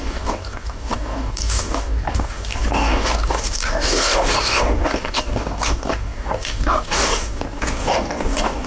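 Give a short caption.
A person chewing and slurping mouthfuls of spicy black bean instant noodles eaten by hand, with wet smacking mouth noises at an irregular pace, over a steady low hum.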